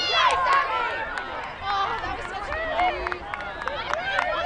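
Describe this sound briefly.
High voices shouting and calling out across the field.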